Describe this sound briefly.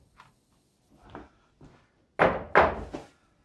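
Test weights being lifted off an MDF model bridge and set down by hand.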